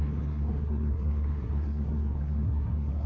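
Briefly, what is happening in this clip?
V/Line passenger train running steadily, heard from inside the carriage: a constant low rumble with a steady hum.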